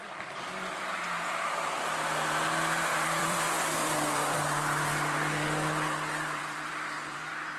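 Suzuki Swift rally car passing at speed on a wet tarmac stage. The engine note holds steady under load with a rush of tyre and road noise, growing to loudest about halfway through as the car goes by close, then fading as it pulls away into the next bend.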